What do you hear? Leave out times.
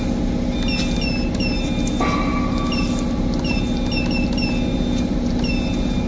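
Steady hum of a CNC wheel-repair lathe running, with faint steady high whines.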